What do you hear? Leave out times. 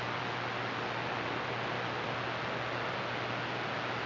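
CB radio receiver giving loud, steady static hiss with a low hum, as on an open carrier.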